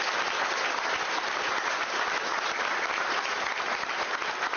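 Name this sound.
applause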